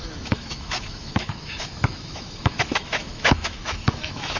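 A basketball being dribbled on an outdoor asphalt court: a run of sharp bounces at an uneven pace, with sneakers scuffing on the surface.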